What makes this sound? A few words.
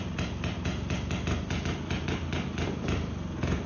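snowmobile engine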